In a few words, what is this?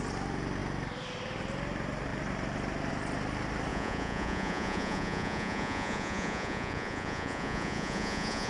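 go-kart engine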